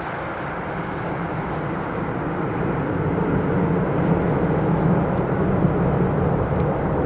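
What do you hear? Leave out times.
Boeing airliner's jet engines running up.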